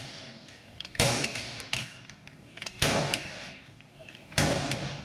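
The steel shaft of a half-inch click-type torque wrench is struck hard against a cast-iron bench vise, in an effort to bend it. There are about three heavy metal impacts roughly a second and a half apart, each ringing out briefly.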